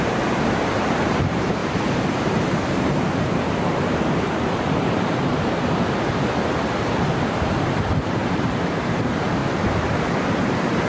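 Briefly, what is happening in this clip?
Ocean surf washing onto the beach, a steady rush of noise with no single wave standing out.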